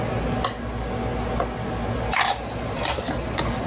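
A scattering of light clicks and clinks of a metal spoon and ceramic bowl being handled and set down on a glass stovetop, more of them in the second half.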